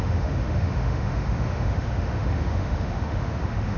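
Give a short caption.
Road traffic: a steady outdoor rumble of vehicles, swelling now and then as one passes.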